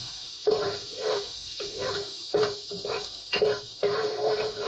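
Butter sizzling as it melts in a metal pot, a steady hiss, with a wooden spoon scraping and knocking across the pot bottom in strokes about once a second.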